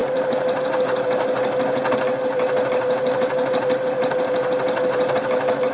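Singer Quantum Stylist 9960 computerized sewing machine running at a steady speed, stitching out a programmed lettering pattern: an even motor tone with a rapid run of needle strokes.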